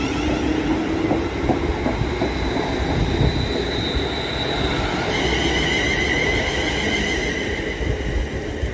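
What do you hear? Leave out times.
Class 350 Desiro electric multiple unit pulling away past the platform. Its electric traction gives a high whine, with a lower tone that rises in pitch as it gathers speed, and the wheels click over the rail joints.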